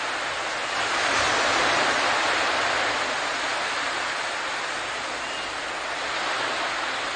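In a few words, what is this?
ocean waves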